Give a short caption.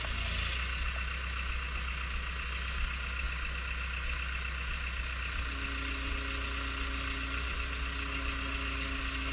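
Caterpillar 262B skid steer's diesel engine running steadily.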